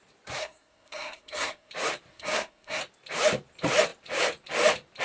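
SKIL cordless drill working a bit into the wood of a beehive box in short bursts: about a dozen noisy strokes, roughly two a second, after a faint bit of handling.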